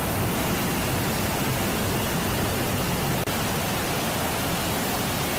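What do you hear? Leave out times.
Steady, loud roar inside the cargo hold of a C-17 Globemaster III in flight: its four turbofan engines and rushing air.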